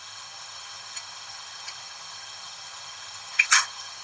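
Two faint ticks, then near the end a small click followed at once by a sharp, much louder click: a hard plastic makeup compact clicking as it is handled.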